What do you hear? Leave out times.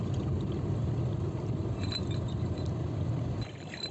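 Outdoor ambience beside shallow water.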